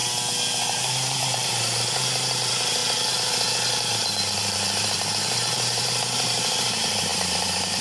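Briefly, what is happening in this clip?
Stihl chainsaw idling with a steady clatter.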